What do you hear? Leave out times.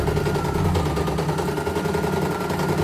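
CNY E900 computerised embroidery machine stitching at speed: a rapid, even rattle of needle strokes under a thin motor whine that steps up and down in pitch several times.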